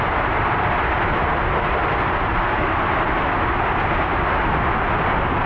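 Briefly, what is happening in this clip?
Rushing water and a rider sliding down an enclosed ProSlide PIPEline tube water slide: a loud, steady rush that runs on unbroken.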